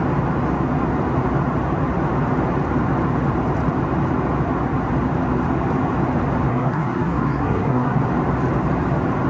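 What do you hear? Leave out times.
Steady cabin noise of a Boeing 737 MAX 8 in flight, heard from a window seat beside the engine. The CFM LEAP-1B engine drones with a low hum, under an even rush of airflow.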